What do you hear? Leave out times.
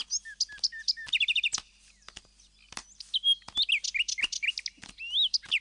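Several birds chirping and twittering.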